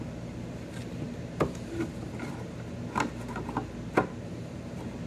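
Short hard plastic clicks and taps from a Bridgeport Torq-Cut 22 tool changer's plastic carousel and tool-holder finger as the new finger is handled and fitted into place: three sharper clicks a second or so apart with a few fainter ones between, over a steady low hum.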